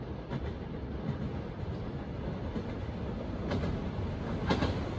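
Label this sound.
train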